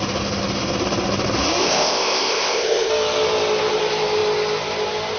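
Two big-rim donk drag cars launching side by side, their engines going from a rough roar at the line to full throttle about one and a half seconds in, the note climbing as they pull away down the track.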